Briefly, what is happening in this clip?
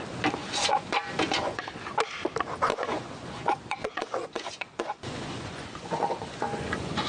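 Kitchen knives chopping down onto wooden cutting boards as the crusts are trimmed off slices of bread: an irregular run of sharp knocks, with some bleat-like calls in between.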